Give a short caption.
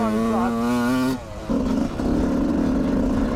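Yamaha motocross bike engine revving hard under acceleration.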